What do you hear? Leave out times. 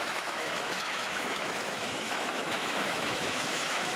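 Wrecked buses driving on a wet racetrack: a steady rush of engine and tyre noise.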